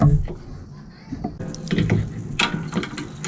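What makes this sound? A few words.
bolt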